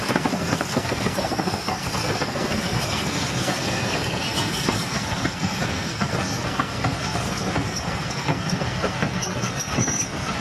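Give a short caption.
Ivatt Class 2 2-6-0 steam locomotive hauling a train of coaches past at low speed.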